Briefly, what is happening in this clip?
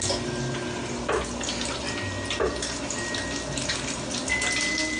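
A knife chopping through banana onto a cutting board.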